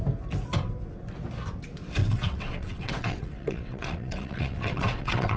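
Scattered light clicks, scrapes and knocks of a washing machine's water supply hose being unscrewed by hand from the inlet water valve fitting, with a louder knock a little over one and a half seconds in.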